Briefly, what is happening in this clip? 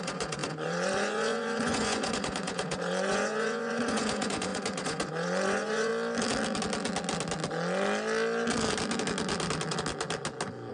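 Car engine revved repeatedly against a two-step launch limiter.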